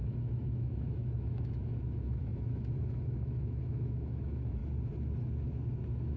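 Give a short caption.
Turboprop airliner's engines and propellers running at a steady low drone, heard inside the cabin as the aircraft rolls fast along the runway.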